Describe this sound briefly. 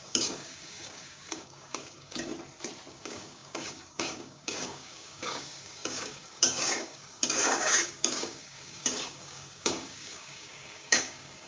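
A metal spatula scraping and knocking against a coated kadai while a spiced mixture fries in oil, with a steady sizzle underneath.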